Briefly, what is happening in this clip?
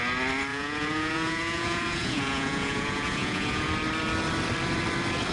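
Motorcycle engine heard from onboard over wind rush, rising in pitch as it accelerates.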